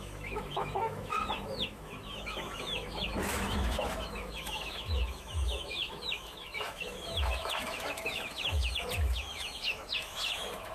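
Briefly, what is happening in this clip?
Chickens clucking, with faint chirping, scattered low thuds, and two sharp knocks.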